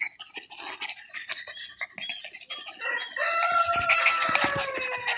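A rooster crowing once about halfway in: one long call held for about two seconds that drops in pitch at the end. Short scuffs and rustles of puppies being handled sound around it.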